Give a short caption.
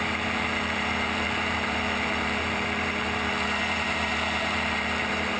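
Gyrocopter engine and propeller running steadily in flight, heard from the open cockpit through a helmet-mounted camera with heavy wind rush.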